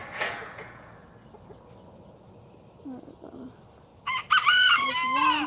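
A rooster crowing once, about four and a half seconds in, a loud call of about a second and a half, with a few faint chicken sounds just before it.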